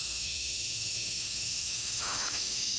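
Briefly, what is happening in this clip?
Garengpung cicada calling.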